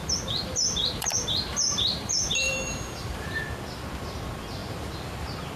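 Cinereous tit (glatik batu) singing a fast run of about five two-note phrases, each a high whistled note dropping to a lower one, ending on a short held note; fainter notes follow. A sharp click sounds about half a second in.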